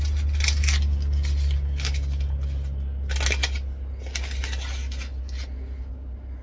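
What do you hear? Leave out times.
Kitchen handling as dough ingredients are measured out: a run of short scrapes, rustles and clicks.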